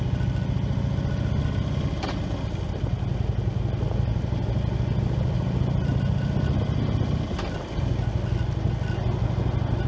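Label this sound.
motorcycle engine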